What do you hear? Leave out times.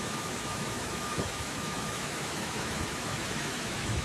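Typhoon rain and wind, a dense steady hiss of heavy wind-driven rain.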